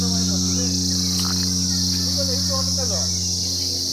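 A steady high-pitched insect chorus chirring through the orchard, over a steady low hum, with faint distant voices.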